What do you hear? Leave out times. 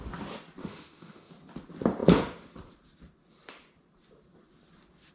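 Handling noise from camera equipment and cases.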